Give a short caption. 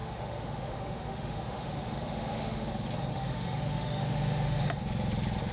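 A vehicle engine idling steadily.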